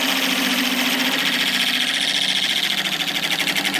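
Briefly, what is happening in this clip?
Wood lathe running while a McNaughton Center Saver coring blade cuts steadily into a spinning bowl blank: a continuous shearing, scraping noise of the blade in the wood over the low, steady hum of the lathe.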